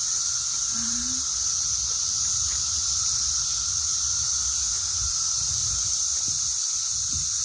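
Dense chorus of periodical cicadas: a loud, steady, high-pitched drone with a fainter lower steady tone beneath it.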